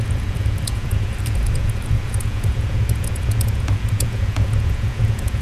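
Crackling fire: a steady low rumble with scattered sharp pops and snaps.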